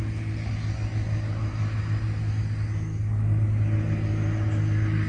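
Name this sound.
engine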